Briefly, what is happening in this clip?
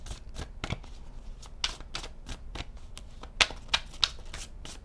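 A tarot deck being shuffled by hand.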